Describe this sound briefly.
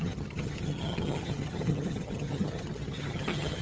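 Dog sled running over snow behind a team of sled dogs: a steady swish of the runners with a few brief knocks, and wind on the microphone.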